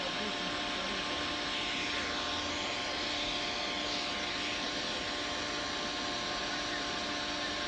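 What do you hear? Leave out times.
Heavy diesel machinery running steadily, a constant droning hum with several fixed tones over a broad hiss, with no change in pitch or level.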